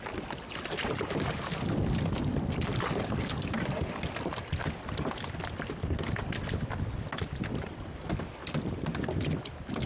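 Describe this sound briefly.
Wind buffeting the microphone on a small open fishing boat at sea: a low, rushing noise with frequent small knocks and taps.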